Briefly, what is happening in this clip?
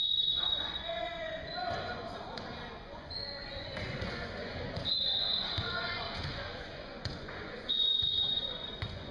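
Busy gymnasium ambience: a murmur of voices echoing in the large hall, with balls bouncing on the hardwood floor.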